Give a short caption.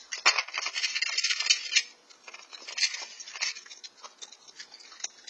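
Raccoon eating dry cat kibble from a shallow metal pan close to the microphone: bouts of crisp crunching and crackling, four main ones with short quiet gaps between.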